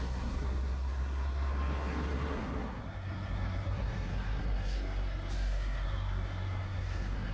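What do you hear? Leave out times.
Heavy diesel dump truck's engine running, a deep steady drone.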